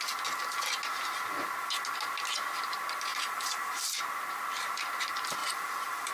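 Scattered faint clicks and scratches of hands working on a plastic model train car to pick a packing peanut out of it, with one louder click about four seconds in. A faint steady hum runs underneath.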